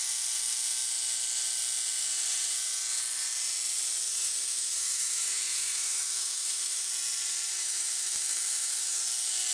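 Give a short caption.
Rotary-spark-gap Tesla coil running continuously: a steady, loud electric buzz with a strong hiss, its pitch drifting slightly, as small sparks arc between its two stacked toroids.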